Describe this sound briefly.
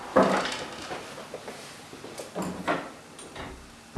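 A series of knocks and bangs with a door-like quality.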